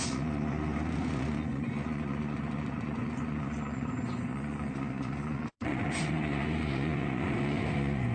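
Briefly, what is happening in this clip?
Irisbus Citelis city bus heard from inside the passenger cabin: a steady engine and drivetrain hum.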